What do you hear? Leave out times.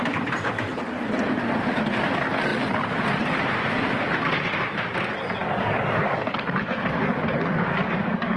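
A luge sled's steel runners sliding at speed down an ice track: a steady rushing, scraping rumble with many small clicks and knocks.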